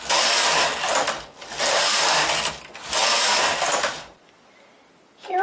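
Studio 860 mid-gauge knitting machine carriage pushed back and forth across the needle bed four times, each pass lasting a little over a second: knitting four rows. It stops about three-quarters of the way in.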